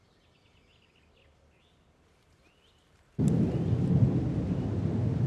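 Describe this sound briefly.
Wind buffeting the microphone.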